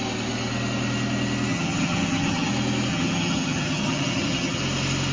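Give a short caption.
Chevrolet Colorado ZR2 pickup's engine running at low revs as the truck crawls over a rock ledge, its note changing several times as throttle is fed in and eased off.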